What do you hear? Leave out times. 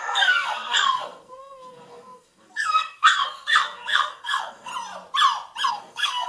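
A litter of collie puppies whimpering, squeaking and crying. Several voices overlap in long stretches, with quieter spells of single squeaks in between.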